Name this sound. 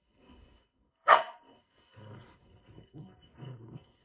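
dog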